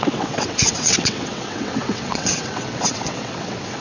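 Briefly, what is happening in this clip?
A crowd of rabbits eating from a feeding tray.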